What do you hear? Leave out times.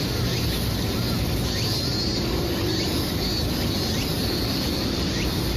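Steady outdoor ambience: a low rumble under a faint high insect hum, with a few faint, short, rising chirps scattered through.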